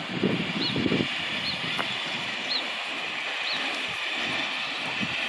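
Steam locomotive No. 761 drawing slowly into a station, a steady hiss and low running sound with a single sharp click about one and a half seconds in. Short high chirps repeat about once a second over it.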